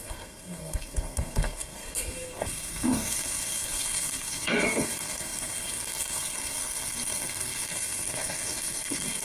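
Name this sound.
frying food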